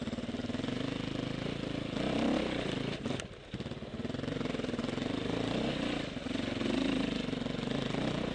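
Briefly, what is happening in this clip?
Dirt bike engine ridden along a rough trail, revving up and down with the throttle.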